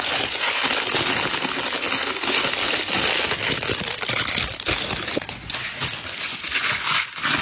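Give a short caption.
Continuous crinkling and rustling of a plush dog toy as it is shaken in front of a puppy and tugged and chewed, with only brief lulls.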